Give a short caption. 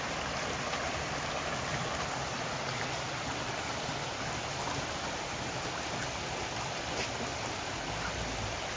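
A creek flowing steadily, a constant rush of water.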